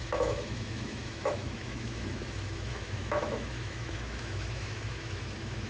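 Raw salmon pieces being dropped into a nonstick pot of sliced vegetables, landing with three soft knocks about a second or two apart, over a steady low hum.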